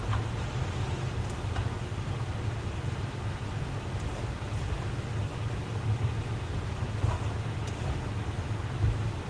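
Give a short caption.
Noodles being stir-fried in a nonstick pan on an induction hob: a steady low hum and hiss, with occasional faint clicks of a plastic spatula against the pan as the noodles are tossed.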